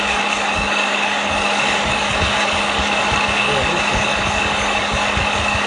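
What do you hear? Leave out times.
A hot-air popcorn popper's fan and heater running steadily as a roaster, with a constant whine.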